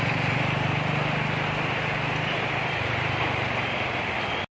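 Steady rain with a constant low engine hum underneath; the sound cuts off abruptly just before the end.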